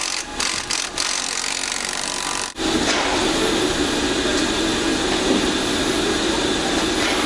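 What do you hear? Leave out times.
Steady heavy-vehicle noise, a truck engine and rolling wheels, that changes abruptly several times.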